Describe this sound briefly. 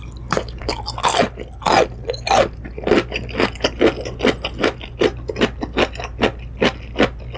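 Close-miked eating.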